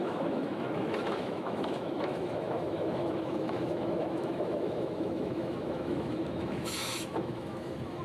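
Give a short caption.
Opicina tram running along its track, heard from aboard: steady wheel-on-rail rumble with rail clatter and a steady hum.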